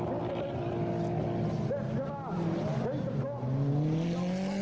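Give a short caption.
Engines of several autocross cars revving hard on a dirt track, their pitch climbing through each gear and dropping sharply at the shifts, again and again as the cars race past.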